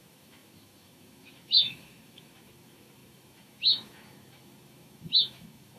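A bird chirping: a short, high single chirp about every two seconds, three times.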